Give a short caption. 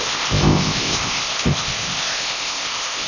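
Heavy rain pouring steadily, with thunder rumbling low beneath it.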